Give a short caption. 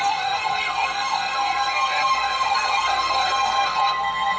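Several weather radios sounding their alert tones at once for a severe thunderstorm warning.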